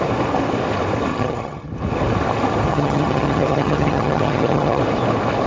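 Steady low rumbling background noise that drops away briefly about one and a half seconds in.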